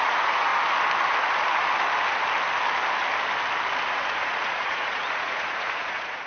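Audience applause, a dense even clatter of many hands that fades in at the start and fades out near the end.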